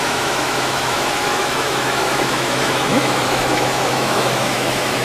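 Steady low hum and hiss of indoor room tone, with a faint, short rising sound about two and a half seconds in.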